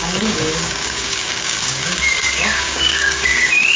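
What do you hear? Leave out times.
Steady sizzling hiss with light crackle from a Steak Burner XL gas grill, with bits of spilled pizza topping frying on its hot pizza stone.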